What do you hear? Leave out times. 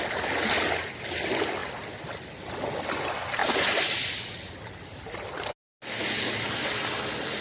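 Small sea waves washing in over a pebble beach, the hiss swelling and falling in several surges.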